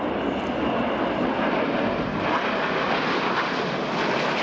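Steady jet noise from a formation of five BAE Hawk T1 jets flying past, their Adour turbofan engines running.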